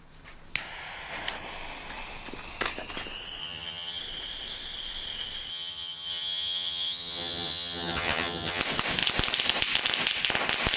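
Small youth-category firework fountain burning: a hiss with a steady high tone through the middle, then dense crackling for the last few seconds as it sprays sparks.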